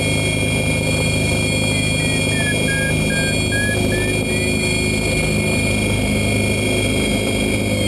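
Steady rushing airflow over the Swift Lite-E glider's cockpit in flight, with a variometer's audio tone beeping: about three short beeps a second starting a couple of seconds in, dropping and then rising again in pitch, and starting again near the end. A climb-tone vario beeps like this when the glider is in lift.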